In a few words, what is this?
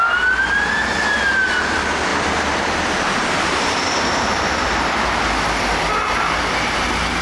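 police siren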